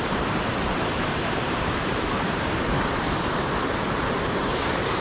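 Water pouring over a dam spillway and churning in the foaming tailwater below: a loud, steady rush.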